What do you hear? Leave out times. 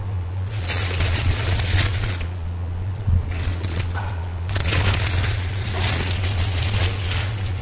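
A plastic bag crinkling and rustling in two spells.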